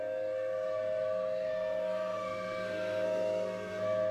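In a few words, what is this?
siren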